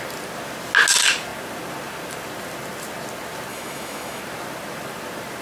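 The plastic screw cap of a Mod Podge glue jar clatters onto a laminate countertop once, about half a second in, with a brief rattle.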